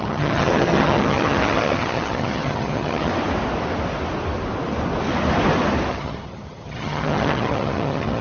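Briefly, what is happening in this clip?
Sea waves surging in and washing over shoreline rocks, the rush of surf swelling and ebbing in about six surges.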